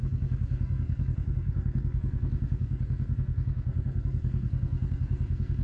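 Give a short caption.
Side-by-side UTV engine running steadily with a deep, even hum.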